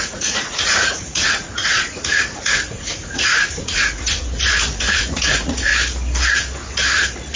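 Potato peeler scraping the skin off a taro corm in short, regular strokes, about two a second.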